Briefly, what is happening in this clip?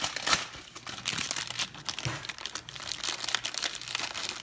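Crinkling and rustling of a frozen burrito's white wrapper sleeve as hands pull it open and slide the burrito out, irregular throughout.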